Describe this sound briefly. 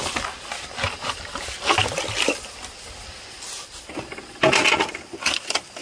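Bamboo poles being handled.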